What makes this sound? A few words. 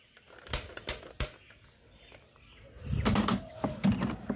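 toy gun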